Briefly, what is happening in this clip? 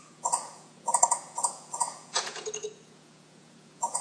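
Computer mouse buttons clicking, faint and sharp, singly and in quick runs of two to four, many times over.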